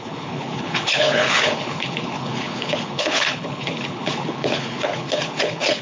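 A large metal spoon stirring shredded chicken filling (chicken, cheddar, cilantro and jalapeño) in a mixing bowl: irregular clinks and scrapes of the spoon against the bowl, about two a second.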